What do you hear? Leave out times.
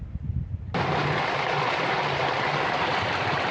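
A small cascade of water spilling over granite into a pool.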